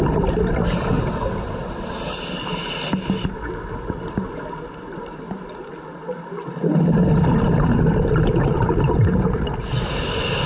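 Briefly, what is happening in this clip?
Scuba diver breathing through a regulator underwater.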